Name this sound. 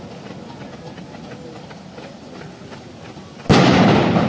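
pyrotechnic charge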